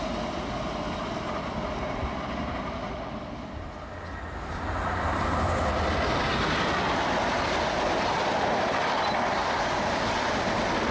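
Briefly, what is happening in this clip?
Locomotive-hauled passenger train passing at speed through a station and fading away.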